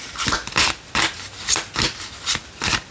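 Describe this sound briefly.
A tarot card deck being shuffled by hand.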